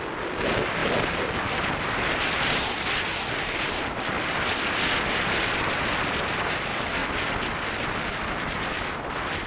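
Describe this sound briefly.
Wind buffeting the microphone over the rumble of a gravity-powered kart's tyres rolling downhill on loose slate gravel.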